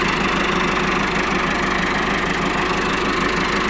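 Massey Ferguson 385 tractor's four-cylinder diesel engine idling steadily.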